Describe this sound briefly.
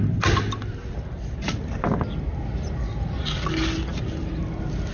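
Angle grinder with a thin cut-off disc running at a steady whine as it cuts through a steel nail clamped in a vise.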